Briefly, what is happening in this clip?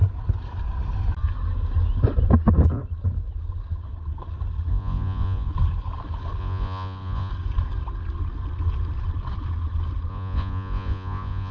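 Wind buffeting the microphone of a camera mounted on a sailing Hobie kayak, with water gurgling and lapping along the hull as it moves.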